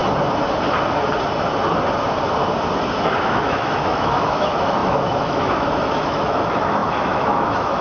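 Worthington-Simpson vertical triple-expansion steam pumping engine running steadily, the loud continuous mechanical noise of its flywheel, cranks and reciprocating gear in motion.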